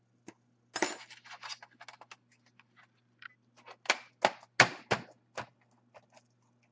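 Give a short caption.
Small scattered clicks and light scrapes of tweezers and fingers working a laptop keyboard ribbon cable into its connector.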